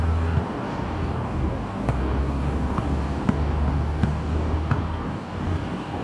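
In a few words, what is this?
road traffic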